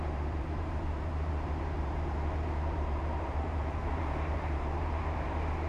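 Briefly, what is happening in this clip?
Steady low engine drone inside a moving vehicle's cabin, even in level throughout, with faint voices in the background.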